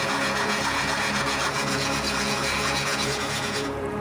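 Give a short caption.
Rapid back-and-forth rasping of a hand-held sanding file against styrene plastic, smoothing the rough corners and glued edges of a model.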